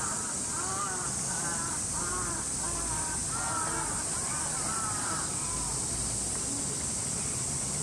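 Crows cawing in a run of short, arched calls, pausing for a couple of seconds and starting again near the end, over a steady high-pitched drone of cicadas.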